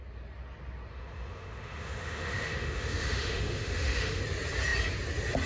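Train approaching along the line, its rumble and rail noise growing steadily louder, with a faint high ringing tone and one sharp click near the end.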